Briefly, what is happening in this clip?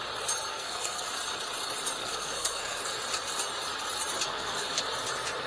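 Boom truck's engine running steadily as its crane lifts a heavy load, with faint scattered ticks.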